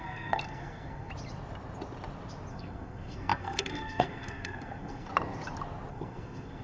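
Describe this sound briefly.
Roosters crowing several times among other birds, with sharp ceramic clinks as a drink is ladled from a clay pot and served in clay cups.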